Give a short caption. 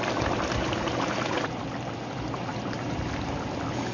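Thick coconut-milk chicken curry bubbling in a stainless steel pan, a steady dense patter of popping bubbles as the sauce cooks down to thicken.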